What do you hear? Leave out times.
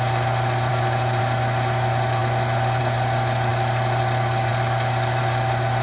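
Smithy 3-in-1 lathe running with a steady hum while a 1/64-inch micro drill bit is fed very slowly into a brass flare cap turning in the chuck.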